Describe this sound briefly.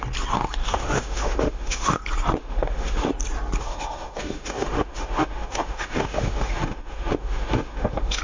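Close-miked, dense, irregular crunching of mouthfuls of shaved ice being chewed, mixed with a metal spoon scraping ice from a glass bowl.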